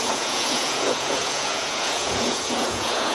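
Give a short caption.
Self-service car wash high-pressure lance spraying water onto a car's body and wheel.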